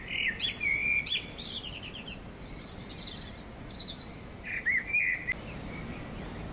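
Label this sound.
bird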